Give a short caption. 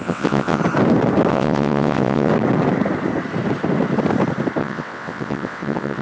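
Car travelling along a highway.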